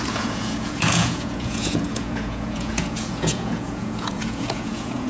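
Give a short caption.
Small handling noises of a handheld device being taken apart.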